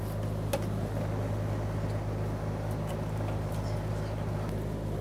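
Steady low machinery hum in the background, with a few light clicks as plastic connectors and wiring are handled inside the fuel tank opening; the clearest click comes almost a second in.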